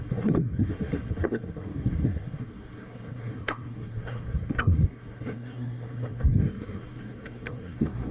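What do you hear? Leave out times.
Small metal clicks and knocks, spread unevenly, as a 10 mm wrench loosens the carburetor bowl nut on a small Honda engine and fingers turn the nut out over a rag, with a low steady background hum.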